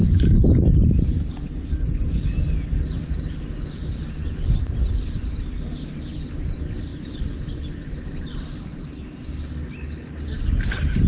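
Small birds chirping over and over in the background over a steady low rumble, with a brief sharp noise near the end.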